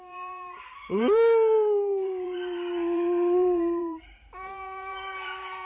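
An animal howling in long drawn-out calls: a short call, then a louder one that swoops up and holds for about three seconds while slowly sagging in pitch, then another steady held call starting about four and a half seconds in.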